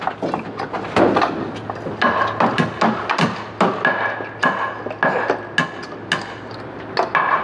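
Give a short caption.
Hammers striking nails and wooden formwork boards.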